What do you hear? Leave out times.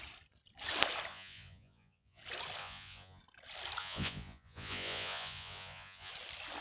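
Small waves lapping at a lake shore.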